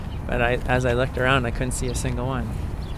East Village, Calgary, AB, Canada - magpie
This is my Village
Tomas Jonsson
3 April, 16:40